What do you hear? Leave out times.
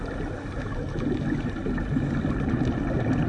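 A scuba diver breathing through a regulator, heard underwater.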